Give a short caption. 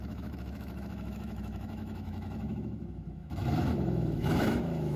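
Carbureted V8 race car with open zoomie headers revving hard through donuts, its pitch rising and falling again and again as the rear tires spin.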